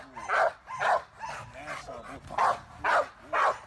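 A dog barking rapidly, about two barks a second, with a short quieter spell of lower sounds in the middle: excited barking while it is held back by the collar from a decoy in a bite suit during bite-work training.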